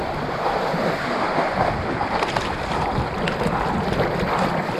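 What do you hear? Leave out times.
River water sloshing and splashing right at the surface.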